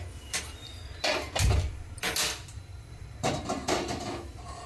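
Metal cooking pot being handled and set down on a gas stove: a series of sharp metallic knocks and clinks, about seven in five seconds, with a heavier thud about one and a half seconds in.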